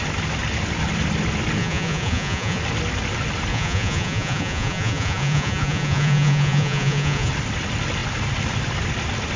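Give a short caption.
Garden rock waterfall fountain: water spilling over a stone ledge into a small pool, a constant splashing rush.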